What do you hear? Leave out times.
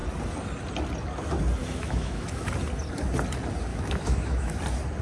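Wind buffeting the microphone in gusts.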